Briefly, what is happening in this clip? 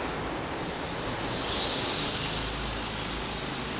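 Go-kart engines running as karts lap an indoor track, a steady noisy drone echoing through a large concrete hall.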